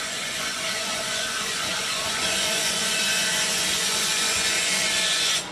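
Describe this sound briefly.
Woodland Mills HM126 portable bandsaw mill running steadily as its blade cuts lengthwise through a log.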